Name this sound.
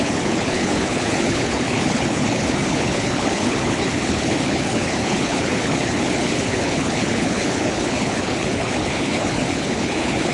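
river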